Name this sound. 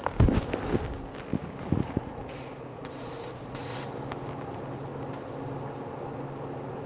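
TIG welder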